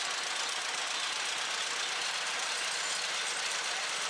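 Antique two-cylinder John Deere tractor engine running slowly as the tractor drives past, with small garden tractor engines following. The sound is steady, with no pause or sudden event.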